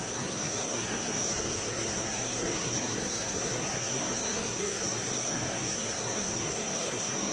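Steady rush of air from a running Liebert Mini Mate precision air-conditioning unit, with a constant high-pitched whine above it.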